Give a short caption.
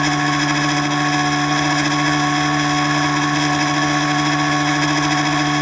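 Tour boat's engine running steadily with a constant hum, heard from on board.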